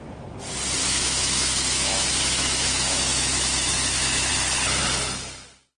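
High-pressure water jet blasting from a hand lance: a loud, steady hiss of spray over the steady drone of the engine-driven high-pressure pump unit. It starts abruptly about half a second in and fades out near the end.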